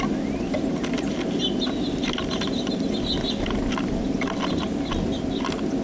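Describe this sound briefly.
Birds at a window feeder: scattered small clicks and taps of beaks and feet on the seed and feeder, with a few faint high chirps, over a steady low hum.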